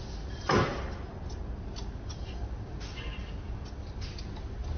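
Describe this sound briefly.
Handling noises of intake piping being test-fitted in an engine bay.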